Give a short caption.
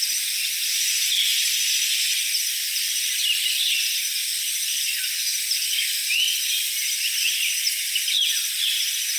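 Forest ambience: a steady high insect drone with scattered chirping calls.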